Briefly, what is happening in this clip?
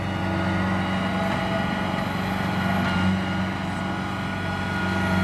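Kubota DC-70 Plus combine harvester running steadily while harvesting rice: the drone of its diesel engine with the threshing machinery.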